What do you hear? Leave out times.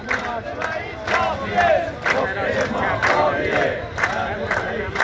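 A crowd of protesting retirees shouting slogans in unison.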